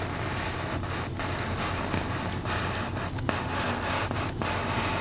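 Steady background hiss with a low hum underneath, and no distinct events.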